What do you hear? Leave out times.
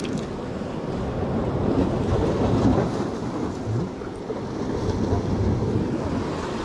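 Wind buffeting the microphone over the wash of surf among breakwater rocks, a steady rumbling noise that swells and eases.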